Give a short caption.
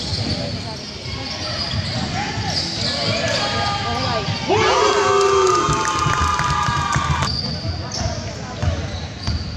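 Indoor basketball game sounds: a basketball bouncing on the court amid spectators' talk and calls echoing in the gym.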